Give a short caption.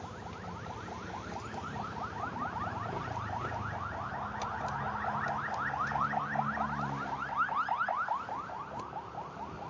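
Yamaha NMAX scooter's single-cylinder engine running as the scooter pulls away and rides slowly.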